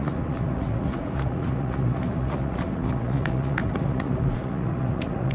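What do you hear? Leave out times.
Scattered light clicks and scrapes of hands and a screwdriver working on the plastic brake fluid reservoir and its cover on a Ski-Doo snowmobile's handlebar, over a steady low hum.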